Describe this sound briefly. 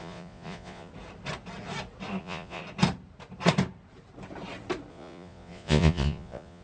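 Scattered knocks, clicks and clatter of tools and cable being handled during wiring work inside a van, with a few sharper bangs.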